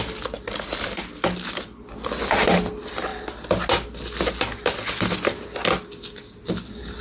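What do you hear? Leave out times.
Thin plastic shrink-wrap being torn and peeled off a small cardboard box, crinkling in a run of irregular crackles with a few louder snaps.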